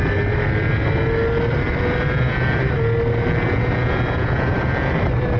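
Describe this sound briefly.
Racing sidecar outfit's engine running hard at high revs, its pitch holding high with slight rises and dips, over a steady noisy rush.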